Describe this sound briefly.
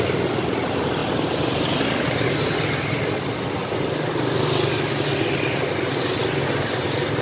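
Street traffic noise.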